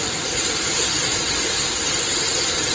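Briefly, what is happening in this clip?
Steady hiss of rain and hail falling, with a few short low thumps.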